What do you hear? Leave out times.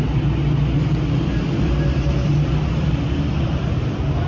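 Steady road-traffic rumble with a heavy engine drone underneath.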